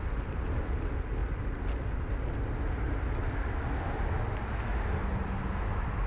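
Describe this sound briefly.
Steady wind buffeting on a bicycle-mounted GoPro Hero8's microphone while riding, over city street traffic, with a few brief clicks.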